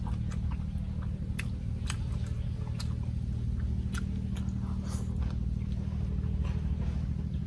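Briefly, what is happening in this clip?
A person chewing mouthfuls of boiled tiger prawn, with irregular mouth clicks throughout. A steady low hum runs underneath.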